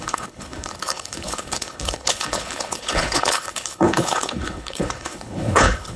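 Plastic ground beef chub wrapper crinkling and tearing as it is opened and squeezed by hand, with louder sharp crackles about four seconds in and again just before six seconds.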